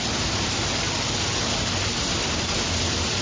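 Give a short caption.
Heavy rain pouring onto a street and pavement, a steady hiss.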